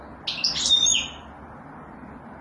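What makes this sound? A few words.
goldfinch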